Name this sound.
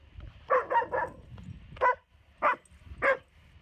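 dog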